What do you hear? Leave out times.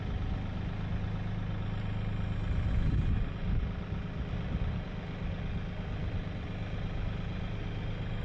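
Compact tractor's diesel engine running steadily at low revs while its front loader lifts and carries the sawmill track, with a few short knocks now and then.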